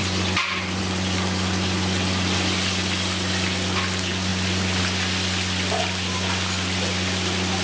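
Marinated chicken pieces deep-frying in a large iron kadai of hot oil, a loud, steady sizzle and bubbling, with a steady low hum underneath.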